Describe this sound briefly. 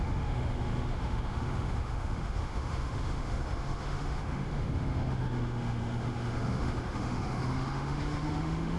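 Triumph Trident 660's inline three-cylinder engine under way, its pitch rising several times as it accelerates and falling back in between, over heavy wind rush on the microphone.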